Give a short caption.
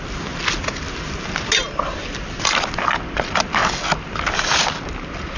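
Foil freeze-dried meal pouch crinkling and rustling as it is handled, in irregular crackles.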